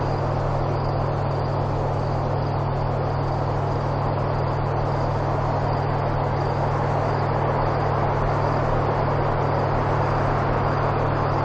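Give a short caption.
Steady low hum and rumble with a hiss on top, unchanging throughout.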